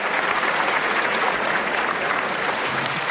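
Audience applauding steadily after a fighter is introduced in the ring.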